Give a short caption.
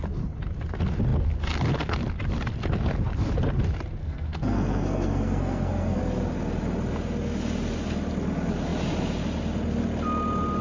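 Skid steer engine running steadily.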